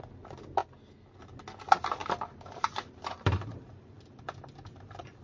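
Hard plastic casing of an e-bike battery pack being gripped and worked at by hand to separate it: scattered sharp plastic clicks and creaks, with a quick cluster of clicks about one and a half seconds in and a duller knock a little later.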